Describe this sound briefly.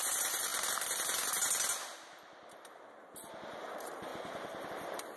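Lage MAX-11 mkII open-bolt submachine gun firing full-auto in rapid strings of shots.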